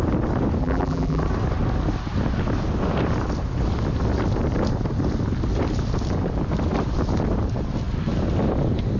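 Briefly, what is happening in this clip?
Wind buffeting the camera microphone in a steady, loud low rumble, with rustling and brushing of dry grass as the camera moves through it.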